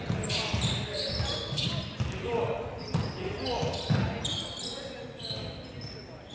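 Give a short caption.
Basketball game in a large gym: a ball bouncing on the hardwood court amid players' and spectators' voices echoing in the hall.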